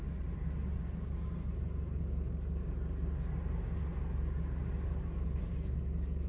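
Low, steady rumble of a car's engine and tyres heard from inside the cab as the vehicle moves slowly forward in queuing traffic.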